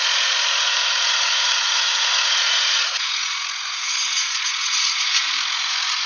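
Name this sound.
power tool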